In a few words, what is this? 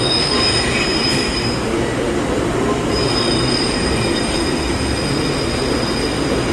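train wheels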